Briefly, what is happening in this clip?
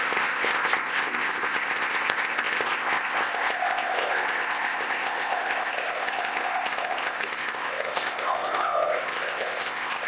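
Theatre audience applauding steadily, with voices calling out over the clapping.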